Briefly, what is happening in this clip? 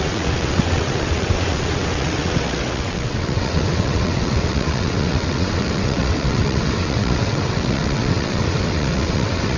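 Rock-ledge waterfall in flood after heavy rain: a steady, loud rush of muddy floodwater pouring down the cascade.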